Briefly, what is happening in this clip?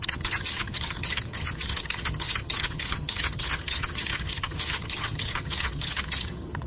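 Aerosol spray paint can being shaken.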